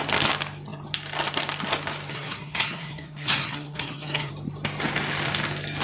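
Foil-plastic Kurkure snack packet crinkling and rustling in irregular bursts as it is handled and opened, over a steady low hum.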